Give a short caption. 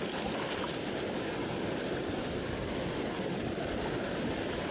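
Steady rushing of river water over rapids.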